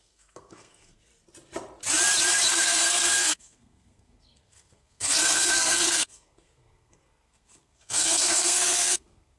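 Plunge router running in three short bursts of about a second each, the first a little longer, cutting angled louver mortises in a wooden stile through a jig. Each burst starts and stops abruptly, with faint knocks of the jig being moved between them.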